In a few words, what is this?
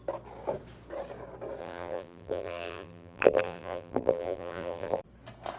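frying bacon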